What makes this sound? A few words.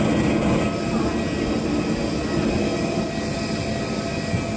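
aircraft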